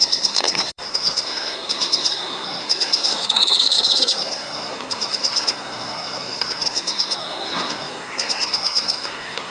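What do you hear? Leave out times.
Chorus of autumn crickets chirping.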